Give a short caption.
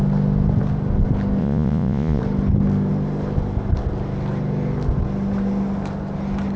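A steady low engine hum that holds one pitch, with a few sharp knocks over it.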